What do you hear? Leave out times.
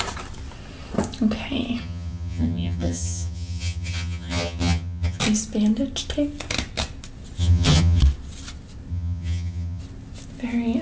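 Gauze and a tan elastic bandage roll handled and unrolled, giving crinkling, rustling and soft tearing sounds.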